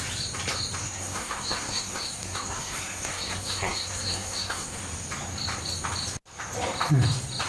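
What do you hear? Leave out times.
An insect chirping in short regular runs of three to five high pulses over a steady low hum, with faint wet scraping as rice batter is scooped by hand from a stone wet grinder's drum.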